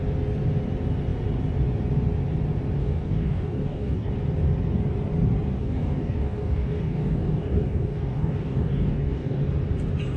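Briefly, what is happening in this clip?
Steady engine and airflow noise inside a jet airliner's passenger cabin during the climb after takeoff: mostly a low rumble, with a few faint steady hum tones over it.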